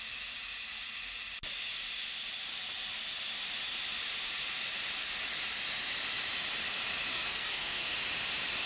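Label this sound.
steam locomotive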